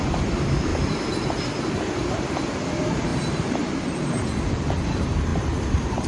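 City street traffic: a steady low rumble of vehicles.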